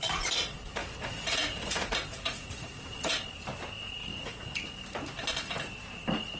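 Dishes and cutlery clinking, with a scattered handful of light knocks and taps as a meal is eaten at a table; the sharpest clinks come in the first second.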